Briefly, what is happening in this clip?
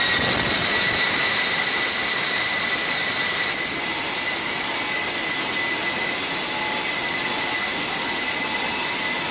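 Jet transport aircraft's turbofan engines running steadily, a loud rushing noise with a high turbine whine, heard from inside the cabin.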